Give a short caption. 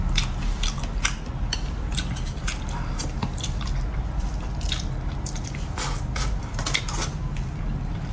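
Close-miked chewing and wet mouth sounds of a person eating soft fish and rice, with many small clicks and smacks throughout.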